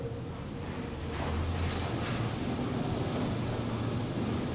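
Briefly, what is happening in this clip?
Machine-room-less traction elevator car travelling between floors, heard from inside the cab: a steady low hum from the drive.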